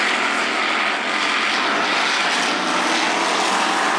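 A pack of dirt-track hobby stock race cars at racing speed, their engines merging into one loud, steady drone.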